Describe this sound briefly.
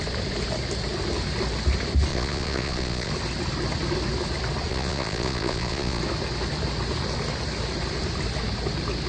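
Water pouring steadily from a PVC pipe spillway into a koi pond, an even splashing trickle over a constant low rumble.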